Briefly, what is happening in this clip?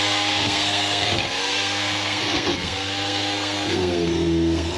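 Makita electric demolition hammer with a chisel bit, hammering continuously to break up mortar and block rubble in a wall cavity.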